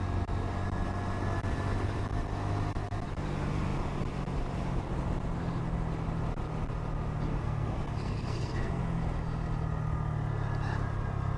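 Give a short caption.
Honda MSX125SF's 125cc single-cylinder four-stroke engine running at cruising speed, heard from the rider's seat.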